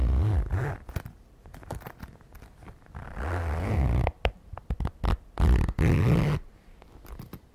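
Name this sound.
zipper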